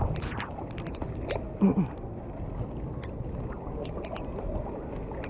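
Shallow floodwater sloshing and splashing as someone wades along a flooded street, with wind noise on the microphone. About two seconds in, a brief louder sound with falling pitch stands out.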